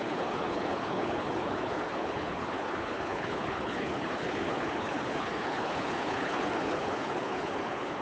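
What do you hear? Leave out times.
Atlantic Ocean surf breaking and washing up a sandy beach, a steady rush of waves.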